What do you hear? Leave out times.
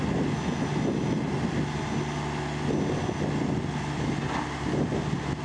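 CAT 304.5 mini excavator's diesel engine running under working load as the boom swings and the arm and bucket are worked, its steady hum dropping out and coming back several times.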